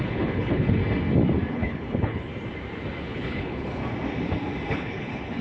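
Toshiba electric multiple unit pulling out of the station, its cars rolling past with steady wheel-on-rail noise and a couple of sharp knocks.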